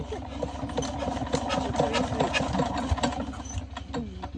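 8 hp single-cylinder diesel pump engine running with a rapid metallic clatter and steady low firing pulse, having just fired up under the crank handle. The clatter is loudest in the middle seconds and eases near the end.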